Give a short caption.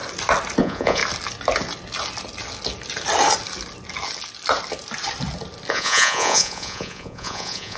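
A spoon stirring thick ham salad in a stainless steel mixing bowl. The mixing scrapes and rustles, and the spoon clinks against the bowl's side now and then.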